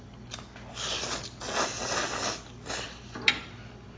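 Mouth noises of a person eating a forkful of spaghetti close to the microphone: a few chewing stretches about a second and two seconds in, and a short sharp click about three and a half seconds in.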